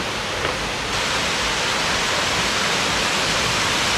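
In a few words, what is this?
waterfall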